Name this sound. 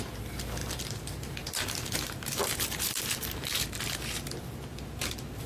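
card pack wrapper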